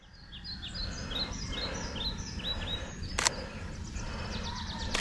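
Birds chirping in a quick series of short, high calls, over a steady low background rumble. Two sharp clicks, one about three seconds in and one near the end.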